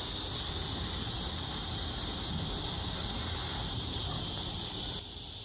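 Insects shrilling in a steady, high-pitched chorus over a faint low rumble. It dips slightly in level about five seconds in.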